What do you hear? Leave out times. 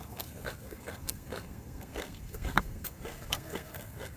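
Close-up eating sounds: biting and chewing crunchy fried mouse meat and raw cucumber and lettuce, sharp crunches coming at irregular intervals throughout. A faint, steady, high insect drone sits underneath.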